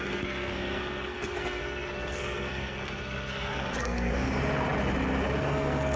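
A vehicle engine-like running sound, under a steady low hum, that grows louder about three and a half seconds in.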